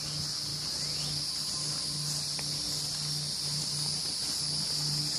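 A steady, high-pitched insect chorus.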